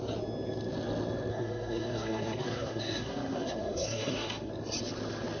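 Radio-controlled scale crawler truck climbing rock, its electric motor and gears whirring steadily with a low hum, and a few brief scrapes from the tyres on the rock.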